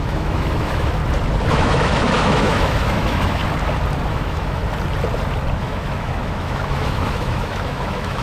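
Steady wind buffeting the microphone over small waves lapping on a rocky shore, with a louder wash of water about two seconds in.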